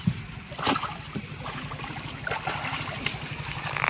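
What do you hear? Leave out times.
A hooked fish splashing and thrashing at the water's surface as it is hauled in on a bamboo pole.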